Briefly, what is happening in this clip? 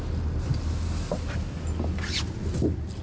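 Twin Mercury Verado 300 V8 outboards idling with a steady low hum. Over it, a few soft knocks and rustles as a cast net and its hand line are gathered up.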